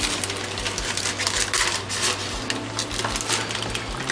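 Plastic bags crinkling and rustling as hands work bagged corals down into a bucket, with a sharper crackle about one and a half seconds in, over a steady low hum.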